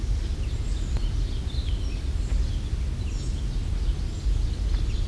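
Small birds chirping and calling in short scattered notes over a steady low outdoor rumble.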